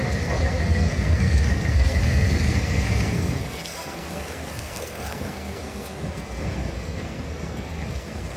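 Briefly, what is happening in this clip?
Traffic on a rain-wet city street.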